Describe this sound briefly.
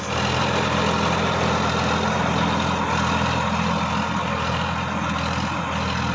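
Sonalika DI-50 RX tractor's diesel engine running steadily under load while it pulls a rotary tiller through dry soil.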